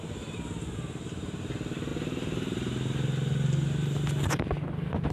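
A small engine running steadily and growing louder about two and a half to three and a half seconds in, with a few sharp knocks about four and a half seconds in.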